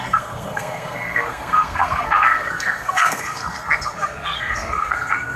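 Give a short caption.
A flock of chickens clucking and calling, many short calls overlapping.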